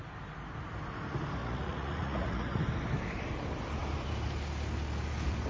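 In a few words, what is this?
car engine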